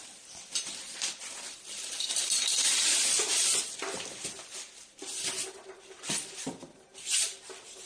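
Plastic packaging and bubble wrap crinkling and rustling, with cardboard box flaps scraping and rubbing as an appliance is unpacked by hand. The crinkling is loudest around two and a half to three and a half seconds in, followed by a few short rustles and scrapes.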